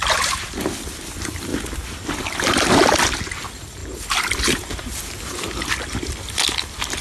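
Rustling of rice stalks and wet squelching of mud as someone digs by hand into a mud hole, in irregular bursts, the loudest about two and a half seconds in, with a sharp click about six and a half seconds in.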